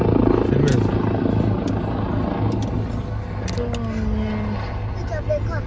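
Low-flying rescue helicopter's rotor, heard from inside a car cabin over the car's steady low rumble.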